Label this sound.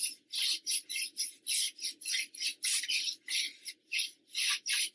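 paintbrush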